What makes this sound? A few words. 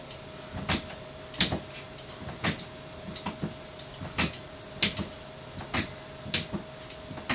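stepping machine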